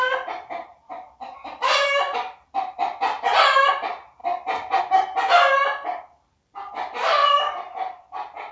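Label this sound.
chicken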